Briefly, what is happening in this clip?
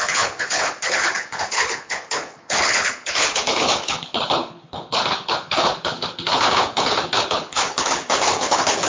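Strings of firecrackers going off in a long, dense crackle of rapid bangs.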